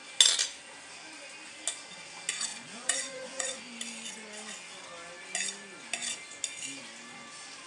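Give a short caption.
Metal fork clinking and scraping against a bowl while noodles are stirred and scooped up, in a scatter of separate sharp clicks.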